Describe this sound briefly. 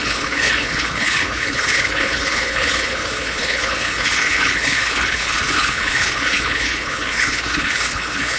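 Plume agate cabochon held on a dop stick and sanded against the spinning wheel of a cabochon machine: a steady, rough grinding hiss over the low hum of the machine's motor.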